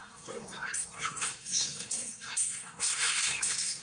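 Young macaques giving short, faint squeaks and whimpers, with bursts of rustling in the dry leaf litter.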